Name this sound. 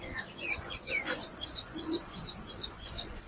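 chirping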